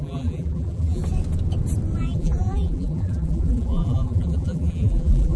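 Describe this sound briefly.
Car driving along a road, heard from inside the cabin as a steady low rumble of engine and tyres.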